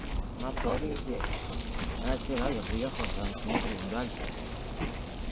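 Footsteps on a dirt track and the scuffs and knocks of a hand-held phone while walking a dog on a leash, with a faint voice talking from about half a second in.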